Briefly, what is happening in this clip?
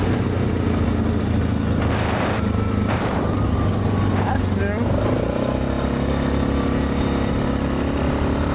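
ATV engine running steadily at road speed.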